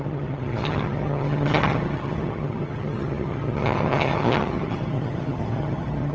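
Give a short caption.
Demolition excavator's diesel engine running steadily while a wood-frame house is torn apart.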